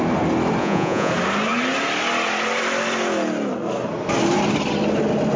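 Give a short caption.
G-body car's engine revving hard, its pitch climbing and falling again and again, with tyre squeal as the car swings sideways across the street.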